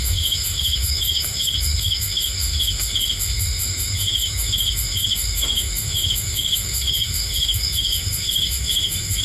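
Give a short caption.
Night chorus of crickets and other insects.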